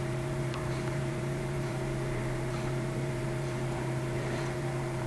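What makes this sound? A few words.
hum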